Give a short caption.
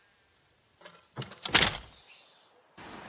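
Low hiss.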